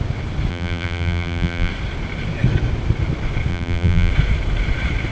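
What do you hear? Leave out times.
Wind rumbling on an action camera's microphone, with a steady hiss of skis sliding over groomed snow during a downhill run.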